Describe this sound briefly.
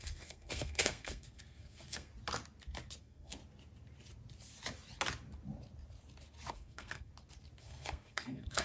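Paper cartomancy cards being dealt and laid onto a table: a scatter of quiet slaps, slides and flicks of card stock.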